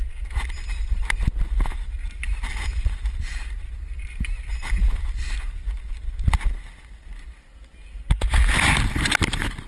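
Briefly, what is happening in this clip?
Wind rushing over a body-worn GoPro's microphone as a gymnast swings round a high bar, with repeated clicks and knocks from the grips and bar.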